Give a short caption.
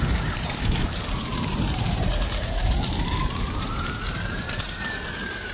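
Ground fountain firework spraying sparks, a steady hissing crackle.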